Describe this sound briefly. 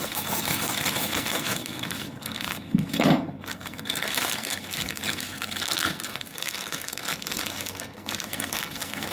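Plastic courier mailer bag being crinkled and torn open by hand: continuous crackling of thin plastic with several sharper, louder crackles.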